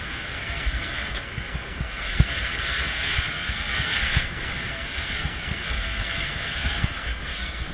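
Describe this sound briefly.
Snowboard sliding and turning through soft snow: a steady hiss that swells and eases with the turns, over low wind rumble buffeting the microphone.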